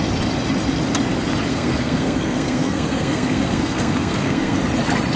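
Wind buffeting the microphone in a steady low rumble, with a steady hum under it.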